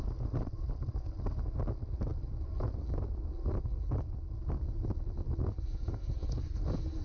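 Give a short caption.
Heavy wind rumble on a bicycle-mounted camera's microphone while riding along the road, with frequent short clicks and rattles from road vibration coming through the mount.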